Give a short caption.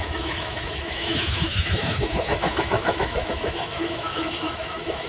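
Passenger train of stainless-steel coaches passing close by at speed, its wheels rumbling and clattering on the rails.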